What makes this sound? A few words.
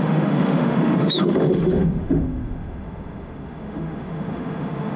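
bulbul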